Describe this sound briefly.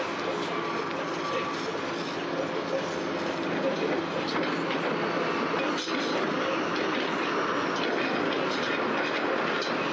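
A long freight train of autorack cars rolling past, with a continuous rumble and rattle of wheels on rail. A few faint held tones come and go over it.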